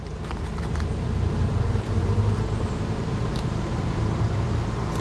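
A steady low hum of honeybees buzzing around an open hive, with a few faint clicks.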